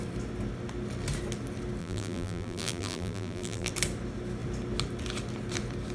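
Folded origami paper crinkling and rustling as hands press and fit the folded pieces together, a run of short crisp crackles that is thickest in the middle.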